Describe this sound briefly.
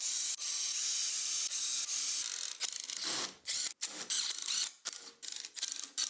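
Cordless driver driving 3-inch deck screws into the wooden joints of a workbench frame.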